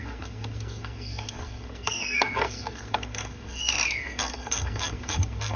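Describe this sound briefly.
Irregular metallic clicks and ticks of hand tools working the car battery's terminal clamps and hold-down. A bird calls several times in the background with short falling whistles.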